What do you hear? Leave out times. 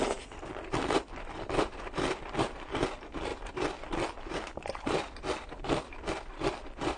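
Oreo O's cereal with milk being chewed.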